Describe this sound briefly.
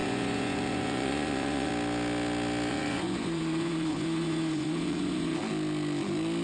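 Aermacchi Ala d'Oro 350 single-cylinder four-stroke racing motorcycle at racing speed, heard from onboard over wind rush.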